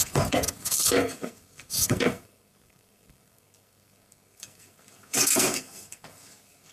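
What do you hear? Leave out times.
Hands handling cable and small parts under a cabinet.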